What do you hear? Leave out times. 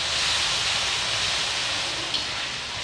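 Onion-and-spice masala sizzling in mustard oil in a steel wok as it is fried down, stirred with a spatula that scrapes and clicks against the pan.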